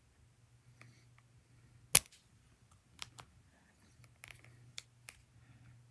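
Fingers tapping and handling an iPad and the phone filming it: one sharp click about two seconds in, then several lighter clicks and taps, over a low steady hum.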